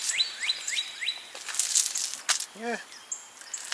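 A songbird singing a quick series of sharply falling whistled notes, about four a second, which stops a little over a second in; a few faint clicks follow.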